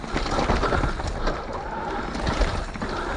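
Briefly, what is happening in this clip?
Intense Tazer MX electric mountain bike rolling down a rough dirt singletrack: steady tyre noise on dirt and rock with frequent uneven knocks and rattles as the bike goes over roots and bumps.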